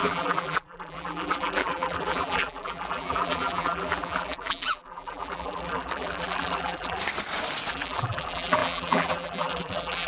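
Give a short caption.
Several Labrador retrievers panting steadily as they play and move about, paws scuffing on gravel, with a few brief drop-outs.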